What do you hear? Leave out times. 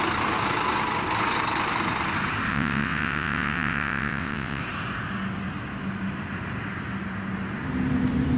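City buses with engines running, one idling at the stop and others moving off and driving past.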